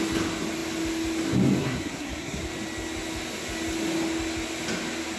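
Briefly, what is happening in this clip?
Steady hum of an electric motor running, its tone swelling and fading, with three brief knocks.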